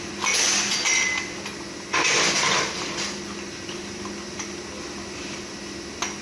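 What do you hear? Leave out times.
Metal clanks and clinks from toggle clamps and metal mold parts being opened and handled. The knocks come in irregular clusters.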